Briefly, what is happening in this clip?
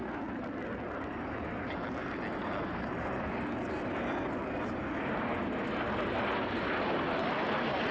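Jet engine noise from military fighter jets flying overhead: a steady, dense rumble that grows slightly louder.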